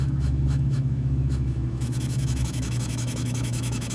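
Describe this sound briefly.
Felt-tip marker drawing on paper in many short separate strokes.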